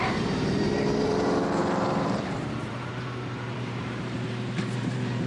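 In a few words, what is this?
drift car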